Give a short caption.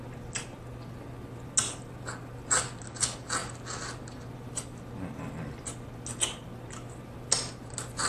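Close-miked wet mouth sounds of eating snow crab meat by hand: irregular lip smacks, chewing and finger-sucking clicks, about a dozen sharp ones spread unevenly, over a low steady hum.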